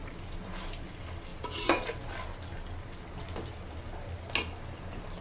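A steel spoon stirs chicken, tomato and masala in an aluminium pot over a low frying sizzle. The spoon clinks against the pot three times: once at the start, loudest about one and a half seconds in, and again near the end.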